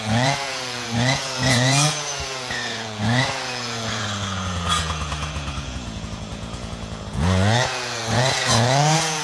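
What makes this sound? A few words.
brushcutter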